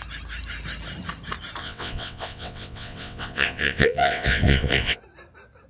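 A person laughing in quick, breathy bursts, several a second, louder about three and a half seconds in, then cutting off suddenly about a second before the end.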